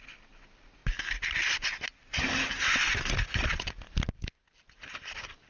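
Handling noise: the phone and its microphone rubbing and scraping against sandstone and clothing as the climber squeezes through the crevice, in two long stretches with a sharp knock near the end.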